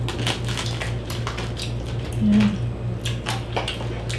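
Close-up eating sounds of roast lechon: crispy pork skin and meat being torn apart by hand and chewed, giving scattered small crackles and clicks. A brief low hum comes a little past halfway, over a steady low background hum.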